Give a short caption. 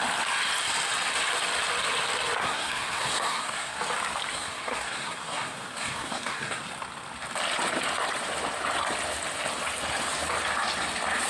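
Sweet-and-sour sauce sizzling and bubbling in a wok while vegetables and squid are stir-fried, with the spatula scraping and clicking against the pan.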